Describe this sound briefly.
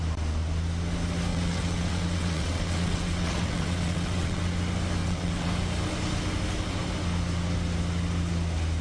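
Heavy diesel engine of earthmoving machinery running steadily at a constant low pitch.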